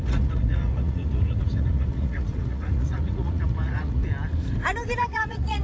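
Steady low rumble of a moving car, heard from inside the cabin, with talk over it and a voice coming up clearly near the end.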